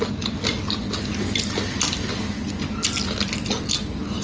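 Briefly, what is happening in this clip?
Close-up eating of chowmein noodles: wet chewing and biting with some crunch, and frequent small clicks and scrapes of a metal fork on a plate, over a steady low hum.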